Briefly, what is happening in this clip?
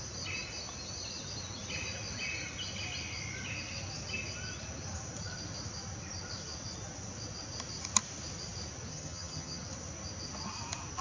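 Insects trilling steadily.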